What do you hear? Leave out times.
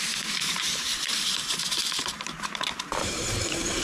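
Paper coffee sachet crinkling and being tapped as instant coffee powder is shaken out into a collapsible silicone cup: a run of small crackly clicks.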